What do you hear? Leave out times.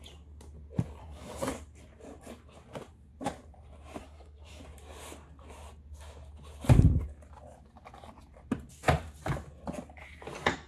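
Cardboard laptop packaging being handled: a flap lifted and the box slid and lifted, making a string of short knocks, taps and scrapes.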